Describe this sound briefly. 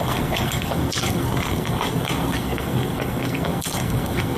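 Close-up chewing of a fried chicken wing.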